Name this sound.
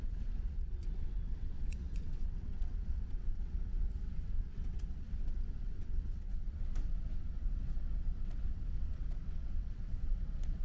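ship engine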